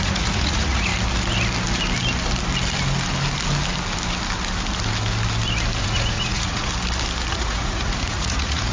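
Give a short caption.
Steady rain falling on leafy garden plants: an even hiss dotted with many small drop ticks.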